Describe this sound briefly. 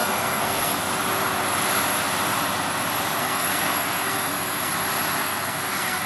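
New Holland T8.330 tractor's six-cylinder diesel engine running steadily under heavy load while pulling a reversible plough through the soil.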